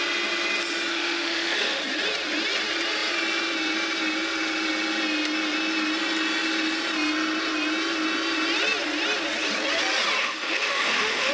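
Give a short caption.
Car engine heard from inside the cabin.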